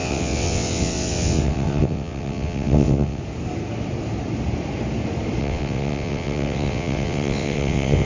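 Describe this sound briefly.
Keio 5000 series electric train pulling out of the station.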